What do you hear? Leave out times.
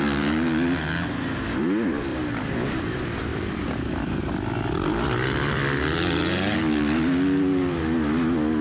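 KTM SX-F motocross bike's four-stroke single-cylinder engine ridden hard on a dirt track, its pitch rising and falling over and over as the rider revs out, shifts and backs off.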